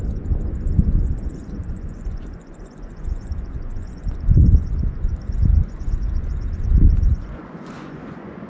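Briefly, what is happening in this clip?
Kayak paddling on a lake: paddle strokes and water splashing and knocking against the plastic hull.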